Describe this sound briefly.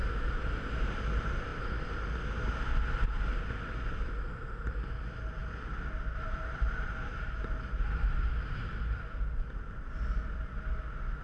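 Wind buffeting the microphone of a body-worn camera while skiing downhill, with the steady hiss of skis sliding over packed snow.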